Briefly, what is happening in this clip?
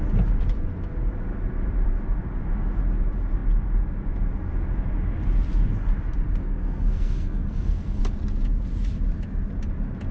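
Steady low rumble of engine and road noise inside a moving car's cabin, with a few faint swells of higher noise along the way.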